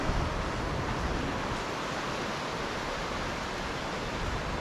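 Steady hiss of small North Sea waves breaking and washing up on a sandy beach, with low rumbling gusts of wind on the microphone, strongest at the start.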